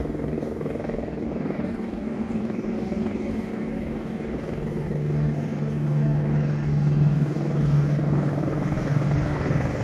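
Helicopter running close by: steady rotor and turbine noise over a low hum, which grows louder and rises slightly in pitch about halfway through.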